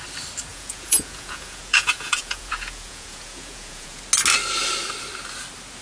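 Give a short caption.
Light clicks and taps of a plastic model-kit fuselage and modelling tools being handled.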